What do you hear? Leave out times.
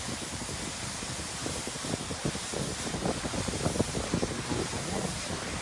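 Steady hiss of a self-service car wash's high-pressure spray wand jetting onto a car's bodywork, with irregular spatter.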